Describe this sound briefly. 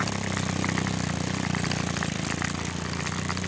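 Motorcycle engine running under way on a dirt trail, a steady low drone that rises and falls a little with the throttle, with a rushing noise over it.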